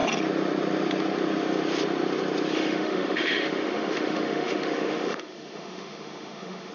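A motor vehicle's engine running steadily as a low hum, which drops away abruptly about five seconds in. A few short clicks are heard over it.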